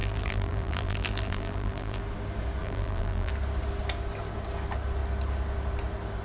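Computer keyboard being typed on: a quick run of key clicks for about three seconds, then a few scattered clicks, over a steady low hum.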